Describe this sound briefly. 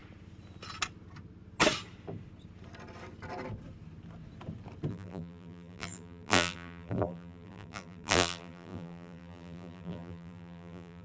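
Pneumatic framing nailer firing nails into wooden roof rafters: sharp, loud shots at irregular intervals, a couple of dozen in all.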